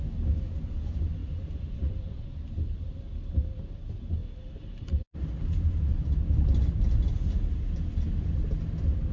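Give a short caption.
A car driving, with a steady low road rumble.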